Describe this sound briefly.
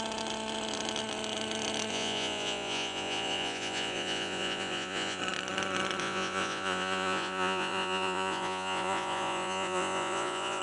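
Small engine of a radio-controlled model barge running steadily.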